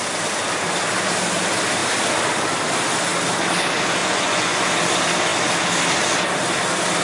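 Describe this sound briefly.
Steady rushing noise of a car fire being fought, with an engine hum underneath that grows slowly louder.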